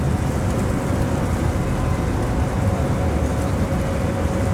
Rotterdam City Hall, Westminster chimes and strikes 4pm (depsite being 2pm)
9 January 2008